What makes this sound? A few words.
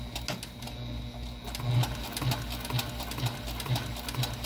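sewing machine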